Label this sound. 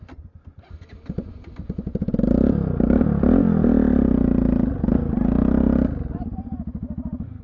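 motorcycle engine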